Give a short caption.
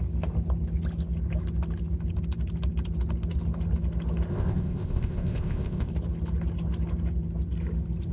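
Steady low rumble of a boat engine on the water.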